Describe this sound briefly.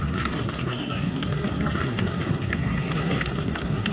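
Aquarium water bubbling and trickling steadily around an aerator-driven DIY bottle filter, full of small bubble pops.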